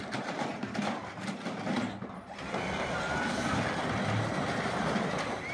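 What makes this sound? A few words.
machinery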